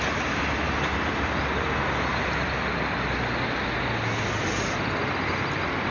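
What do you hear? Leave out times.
Steady open-air city background noise: a continuous hiss with a low rumble underneath, unchanging throughout.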